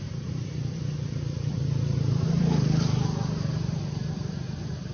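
Steady low hum of road traffic. It swells as a vehicle passes about three seconds in, then fades.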